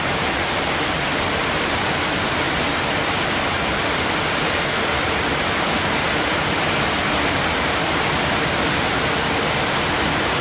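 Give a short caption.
Rain falling steadily.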